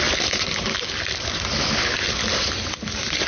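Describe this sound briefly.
Irregular crunching and rustling of dry leaves and low plants, as of footsteps through dry undergrowth.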